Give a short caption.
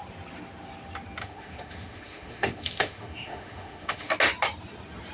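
A few sharp clicks and taps over a faint, quiet background.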